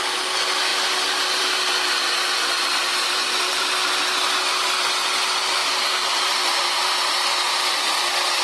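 Electric hedge trimmer running steadily, a constant motor whine with one held tone, as its reciprocating blades cut the spent flower stalks off a lavender bush.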